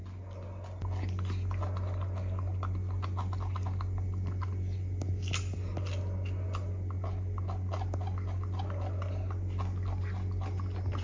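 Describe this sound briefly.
Small monkey chewing and biting cucumber, with many small wet crunches and clicks.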